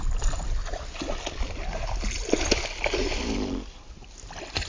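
Water splashing irregularly as a hooked smallmouth bass thrashes in the weeds beside the boat, with a few sharper splashes midway and near the end.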